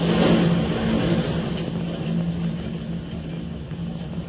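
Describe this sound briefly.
Storm-force wind gusting hard.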